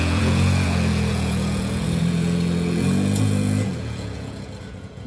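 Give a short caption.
Viarelli Hunter 150cc ATV engine revving as it pulls away.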